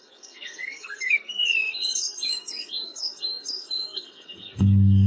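Songbirds chirping and whistling in quick, high, sliding phrases, fading in at the start. About four seconds in, a loud strummed acoustic guitar chord comes in.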